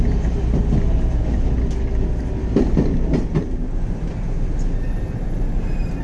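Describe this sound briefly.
JR Tokaido Line rapid electric train running, a steady low rumble of wheels and traction equipment as it nears Nagoya station.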